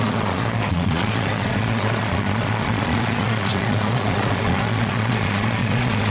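Steady low background hum with a thin, high, steady whine above it, and one soft thud about half a second in.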